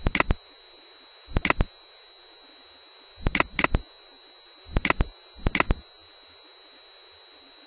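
Computer mouse button clicks, six in all, including a quick double-click about three and a half seconds in, over a steady high-pitched tone.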